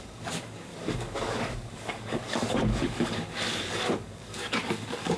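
Shrink-wrapped card boxes being slid out of a cardboard shipping case and set down one after another: cardboard scraping and a series of knocks, the loudest about two and a half seconds in.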